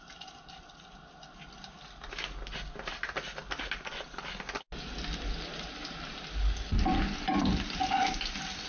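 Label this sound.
frying pan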